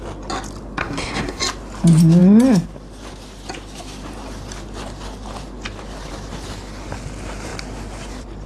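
Spoon and fork clicking and scraping on plates during a meal, with a brief hummed voice sound about two seconds in that is the loudest moment.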